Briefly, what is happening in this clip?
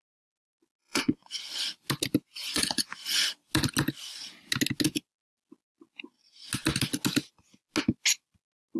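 Computer keyboard typing in short bursts of keystrokes, with pauses between the bursts, as text is entered into form fields.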